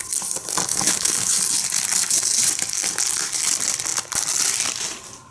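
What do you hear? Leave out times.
Plastic shrink wrap being torn open and peeled off a Blu-ray case by hand, crinkling and crackling.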